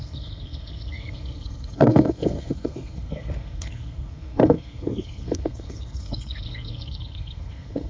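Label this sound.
outdoor ambience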